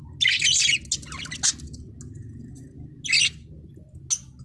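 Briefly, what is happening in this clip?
Budgerigar chicks giving raspy begging chirps in rapid runs while being fed.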